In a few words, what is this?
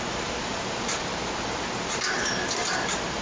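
clock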